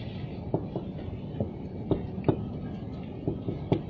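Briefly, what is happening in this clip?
Handling noise: scattered clicks and light knocks over a steady low rumble.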